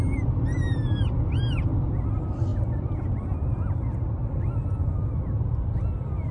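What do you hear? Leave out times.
Young Doberman puppies whining in high, falling cries.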